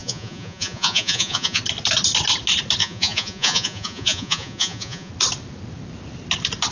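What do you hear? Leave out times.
Typing on a computer keyboard.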